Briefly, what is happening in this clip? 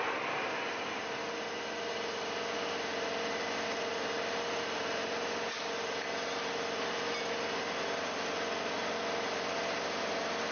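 Pegas metal-cutting bandsaw running, its blade cutting through a titanium exhaust tube at an angle for a pie-cut segment.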